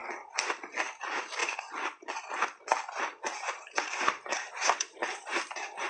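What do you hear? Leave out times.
Soft refrozen shaved ice crunching as it is bitten and chewed in big mouthfuls.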